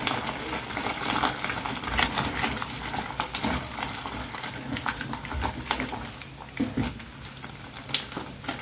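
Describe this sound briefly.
Pan of sausage and tomato sauce simmering faintly on the stove, with soft irregular clicks and pops as cream is squeezed from a carton and stirred in with a spoon.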